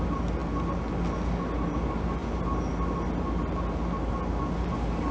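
Steady low hum of room tone with a faint, thin high tone above it; no click or crack from the neck handling is heard.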